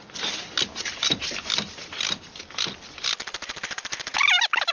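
Hand socket ratchet and its metal socket parts: scattered metal clicks and clinks, then about three seconds in a fast, even run of ratchet clicks as it is spun on a water pump bolt. Near the end comes a short wavering squeak.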